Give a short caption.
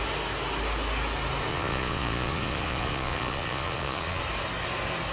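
Steady background noise.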